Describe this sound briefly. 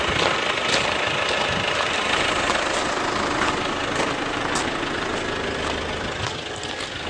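2009 Hyundai Santa Fe CM's 2.2-litre diesel engine idling steadily.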